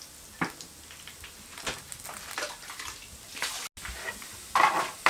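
Chopped garlic sizzling softly in oil in a nonstick frying pan, with a metal ladle clicking against the pan now and then. The stirring and scraping grows louder about four and a half seconds in.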